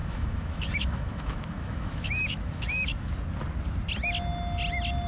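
A small bird chirps five times in short rising-and-falling notes over a low rumble. Near the end a steady, even tone starts and holds.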